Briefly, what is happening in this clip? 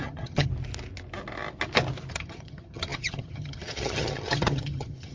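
Clicks, knocks and light rattles of plastic parts being handled inside a snack vending machine.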